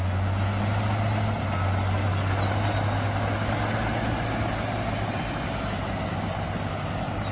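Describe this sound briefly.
Diesel engines of heavy earthmoving machinery, a bulldozer and dump trucks, running steadily with a strong low engine hum.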